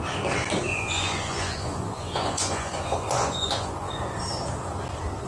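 Small plastic LEGO pieces being pressed onto a baseplate by hand: a few soft ticks and two sharper clicks a little under a second apart near the middle. Faint short high chirps sound behind them.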